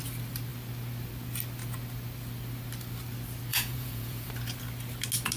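Small plastic clicks of LEGO pieces being handled as a minifigure is fitted back into a toy helicopter's cockpit, with one sharper click near the middle and a few more near the end, over a steady low hum.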